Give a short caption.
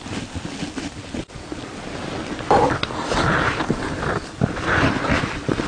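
Handling noise of a camera tripod being set up by hand: rustling, scraping and small knocks in uneven bursts as the legs are pulled out and the camera is mounted.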